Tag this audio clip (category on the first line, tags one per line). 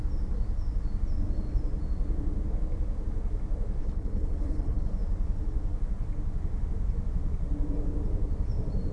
Soundscapes > Nature
field-recording
meadow
phenological-recording
raspberry-pi
soundscape
nature
alice-holt-forest
natural-soundscape